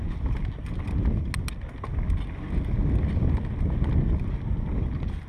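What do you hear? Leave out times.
Mountain bike descending dirt singletrack: steady wind rumble on the microphone over the tyres rolling on the trail.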